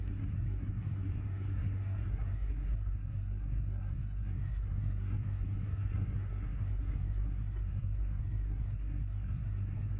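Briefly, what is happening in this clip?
Racing kart's Briggs & Stratton Animal single-cylinder four-stroke engine running hard at race speed, heard onboard together with rushing wind.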